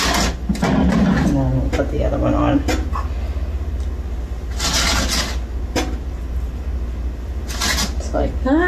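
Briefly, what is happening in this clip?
Irregular rustling and crinkling of parchment paper and handling noise as pastry hand pies are set on the paper in an air fryer basket, in several short bursts.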